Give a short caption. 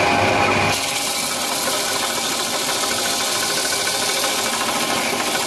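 Stationary belt sander starting up and running with a steady whine.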